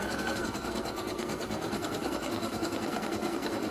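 Baby Lock Flourish embroidery machine stitching lettering onto linen: the needle runs at a fast, even rhythm of rapid ticks.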